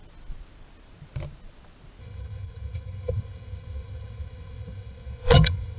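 A single shot from a Ruger Precision .22 rimfire rifle firing subsonic ammunition: one sharp crack about five and a half seconds in that dies away quickly. A few faint clicks come before it.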